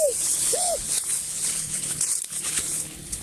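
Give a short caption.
Spotted dove cooing.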